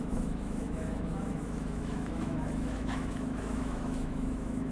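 A duster rubbing across a whiteboard in short wiping strokes, heard faintly over a steady low room hum.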